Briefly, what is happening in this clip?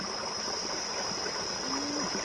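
Shallow forest stream running and trickling over rocks.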